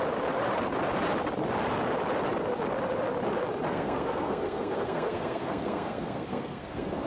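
Wind blowing across the microphone: a loud, steady rush that eases slightly near the end.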